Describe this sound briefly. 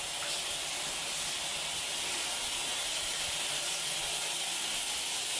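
Shower running, water spraying from the shower head in a steady hiss.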